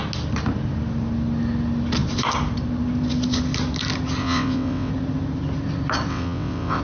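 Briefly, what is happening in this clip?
Chef's knife cutting a cucumber on a wooden cutting board.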